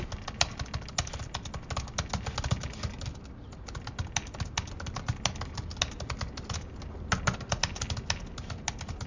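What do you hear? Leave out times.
Typing on a computer keyboard.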